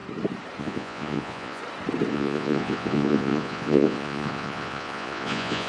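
Street ambience: a low, uneven rumble of traffic with wind buffeting the microphone.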